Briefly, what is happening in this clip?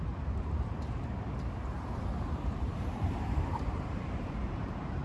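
City street traffic noise from cars on the road alongside.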